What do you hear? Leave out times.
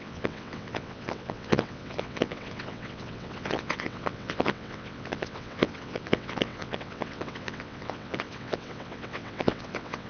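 Steady rain falling on wet pavement, with many sharp taps of individual drops striking close by at irregular intervals.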